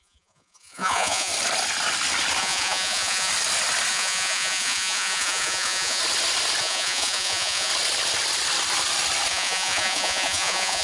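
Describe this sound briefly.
Water gushing in a strong jet from a PVC ball valve opened wide to flush dirt and PVC shavings out of a new water line, splashing onto bare dirt.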